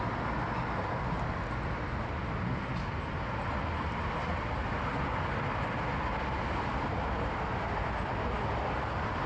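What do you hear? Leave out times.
Steady outdoor street traffic noise.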